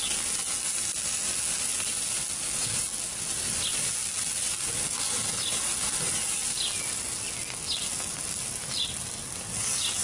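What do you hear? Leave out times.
Chicken pieces sizzling on the grate of a charcoal kettle grill: a steady high hiss with scattered small pops and clicks as the pieces are turned with metal tongs.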